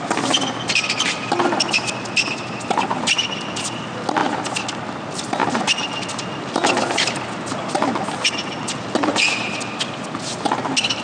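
Tennis rally on a hard court: a string of sharp racket-on-ball strikes and ball bounces, about one every second, with sneakers squeaking briefly on the court between them.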